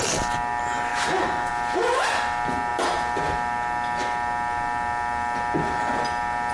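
Camera being set down with a few knocks, then a few light clicks and a short scrape from hand work, over a steady electrical hum.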